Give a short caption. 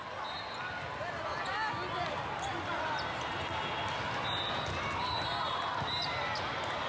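Indoor volleyball rally in a large echoing hall: constant spectator chatter, sneakers squeaking on the court and the thuds of the ball being played.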